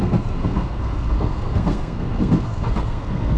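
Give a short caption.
Diesel railcar running along the line, heard from the driver's cab: a steady engine and running drone with the wheels clattering over the track.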